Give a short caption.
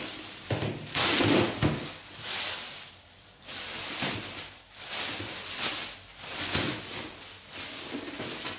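Unpacking a plastic drawer cabinet: plastic wrapping crinkling and rustling, with irregular knocks and clunks of hard plastic parts being handled.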